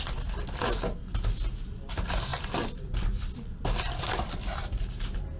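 Wrapped trading-card packs being pulled out of a cardboard hobby box and stacked: an irregular run of light crinkles, rustles and small taps.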